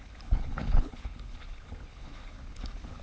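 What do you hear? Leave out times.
Kayak moving through choppy river water: steady rushing and lapping of water against the plastic hull, with irregular louder splashes of paddle strokes.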